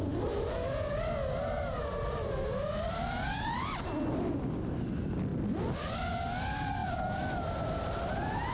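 FPV quadcopter's brushless motors whining, the pitch wavering and climbing as the throttle opens, then dropping sharply about three and a half seconds in and again at the end as the throttle is cut. A steady rush of air noise runs underneath.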